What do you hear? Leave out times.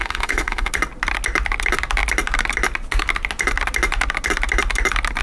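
Fast typing on a Space65 CyberVoyager mechanical keyboard with lubed Zealio v2 tactile switches, a carbon fibre plate and SA-profile keycaps.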